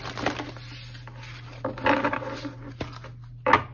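A deck of oracle cards being shuffled and handled by hand: a run of soft rustles and short card clicks, over a steady low hum.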